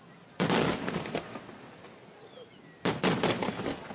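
Aerial firework shells bursting: two volleys of several quick bangs each, about two and a half seconds apart, each dying away in an echo.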